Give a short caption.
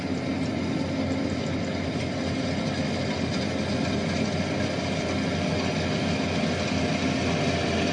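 Yanmar YH850 rice combine harvester running steadily while cutting and threshing, its diesel engine and machinery droning. The sound grows gradually louder as the machine draws closer.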